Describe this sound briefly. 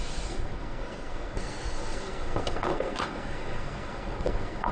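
Kitchen clatter: scattered sharp clicks and knocks of dishes and utensils being handled.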